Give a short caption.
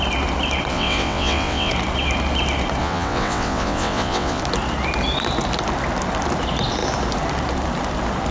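Steady rain in woodland, with scattered raindrops ticking sharply.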